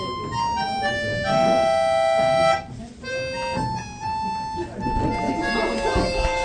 sehmannsgarn theater greifswald t. reul applaus